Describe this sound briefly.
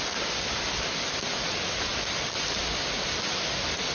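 Footsteps crunching and rustling through leaf litter and low undergrowth, with scattered small twig snaps over a steady background hiss.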